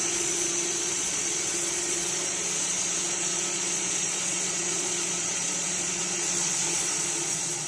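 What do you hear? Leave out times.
Carpathian SMSA 110 sawmill running steadily under power.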